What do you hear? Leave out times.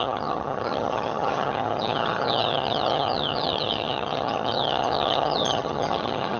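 A flock of red-winged blackbirds calling.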